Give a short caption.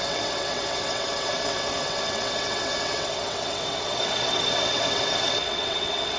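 CNC router cutting luan plywood with an end mill: the router spindle's steady high whine mixed with the dust-collection vacuum running through the hose at the cutter.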